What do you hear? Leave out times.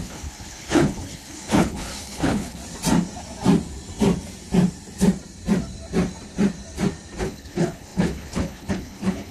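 Ivatt Class 2MT 2-6-2 tank locomotive No 41241 pulling away from a standstill.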